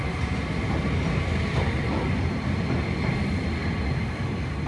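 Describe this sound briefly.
Enoshima Electric Railway (Enoden) train pulling out of the station, its motors and wheels rumbling steadily as the cars pass.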